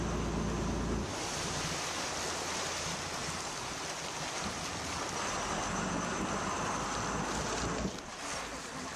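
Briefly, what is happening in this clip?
Sea water rushing and splashing along the hull of a sport-fishing boat, with wind buffeting the microphone.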